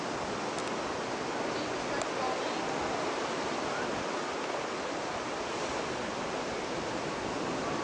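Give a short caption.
Ocean surf washing onto the beach: a steady, even rush, with faint distant voices over it.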